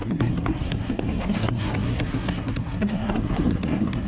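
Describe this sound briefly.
Steady low rumble of a boat under way, with wind on the microphone and water rushing and splashing at the bow, crossed by many short sharp clicks.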